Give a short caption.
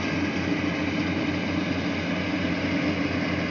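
Yanmar YH850 rice combine harvester running steadily as it cuts and threshes rice: its diesel engine and threshing machinery make a continuous mechanical drone.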